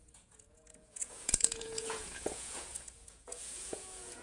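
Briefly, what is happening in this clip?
Saw chain and bar being handled on a chainsaw, metal clicking and scraping as the chain is worked loose from the bar.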